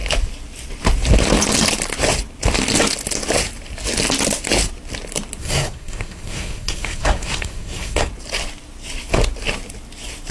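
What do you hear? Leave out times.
'Cotton bread' (목화빵) slime squeezed and worked by hand, making a dense run of crackling and popping clicks, with louder, thicker spells of crunching several times along the way.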